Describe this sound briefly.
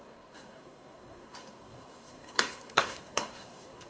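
Tarot cards being handled: a quiet stretch.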